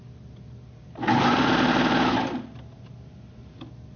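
Serger (overlock machine) sewing elastic onto a pant waistband: it runs in one short burst of about a second and a half, starting about a second in and then stopping. A faint click follows near the end.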